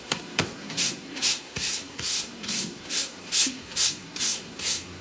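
Damp paper towel held in a clothespin rubbed over painter's tape and a smooth puzzle-piece surface, laying on a thin first coat of paint: even rubbing strokes, about two a second.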